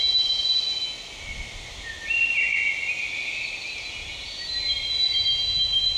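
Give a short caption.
Woodland birdsong: several birds singing at once in overlapping high whistled phrases.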